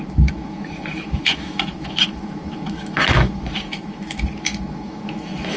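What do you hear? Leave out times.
Scattered light taps and clicks as steel tweezers and a small plastic body part are handled on a cutting mat while a sticker is pressed on.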